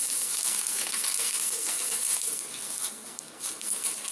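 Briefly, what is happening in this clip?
Plastic packet of thin dry vermicelli crinkling as a hand squeezes it and breaks the brittle strands out onto a plate, in uneven rustling spells with short pauses.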